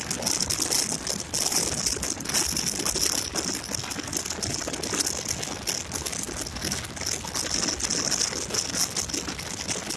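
Steady rush of wind and road noise over the microphone on a moving Yamaha Gladiator motorcycle, with a constant crackling rattle.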